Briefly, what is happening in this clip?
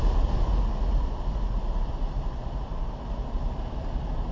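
Car engine and tyre and road rumble inside the cabin while lapping a race track at speed.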